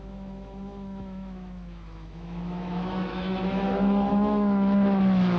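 Rally car engine running hard at high revs, growing louder as the car approaches and passes.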